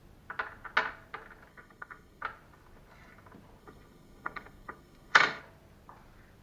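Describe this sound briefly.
Small plastic and metal clicks and taps from handling Traxxas Revo 3.3 ball-joint parts and hardware.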